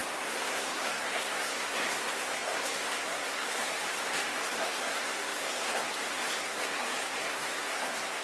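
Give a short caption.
Heavy rain falling steadily and splashing onto wet ground: an even hiss of many drops, with a few sharper single drop hits standing out now and then.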